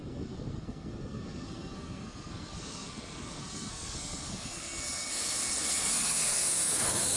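A twin-engine jet airliner on final approach, its landing gear down, passes low overhead. The engine whine grows louder from about halfway through and is loudest near the end as the plane passes over, when its pitch starts to fall.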